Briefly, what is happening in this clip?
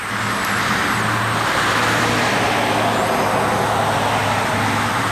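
A motor vehicle going by.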